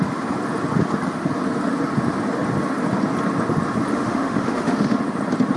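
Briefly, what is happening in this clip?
Ride-on 7¼-inch gauge model SD40-2 diesel locomotive running along the track, a steady motor and wheels-on-rail noise.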